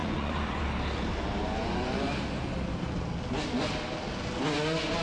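Motor vehicle engine running over a steady low rumble, rising in pitch as it accelerates about one and a half seconds in and again near the end.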